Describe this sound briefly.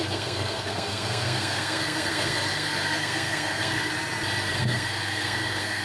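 A countertop blender puréeing onions and tomatoes.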